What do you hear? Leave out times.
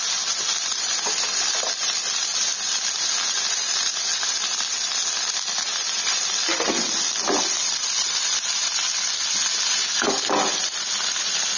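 Chopped onions sizzling steadily as they fry in ghee with mustard seeds and chana dal in a pan.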